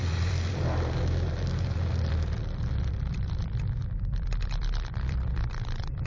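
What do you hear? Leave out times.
Thorp T-18 light aircraft in flight, heard from a camera on its tail, as it pitches up vertical and stalls into a tailslide.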